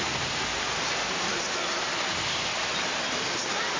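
Steady rushing of water in an indoor water park, with faint crowd voices mixed in.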